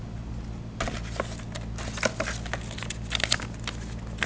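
Plastic and paper being handled in a plastic food container: crinkling and rustling with irregular light clicks, thickest near the end, over a steady low hum.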